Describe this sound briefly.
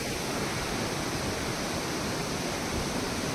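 A waterfall in strong rainy-season flow, water pouring steadily down a rock face into a pool below.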